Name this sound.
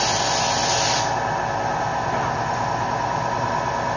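drill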